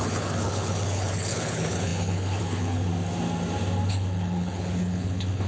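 Diesel engine of the DE 36017 diesel-electric locomotive working under load as it pulls a container train away. It gives a deep, loud, steady drone whose pitch shifts slightly as the engine passes close by.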